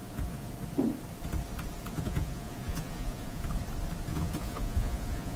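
Typing on a laptop keyboard: scattered light key clicks, over a faint steady hum.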